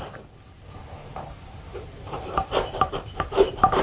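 Kitchen knife slicing through a peeled breadfruit: faint, irregular crunching clicks begin a little past halfway, after near silence.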